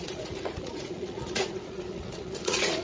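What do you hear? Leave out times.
Gift-wrapping paper rustling and ripping in a few short tears as a present is unwrapped, over faint background chatter.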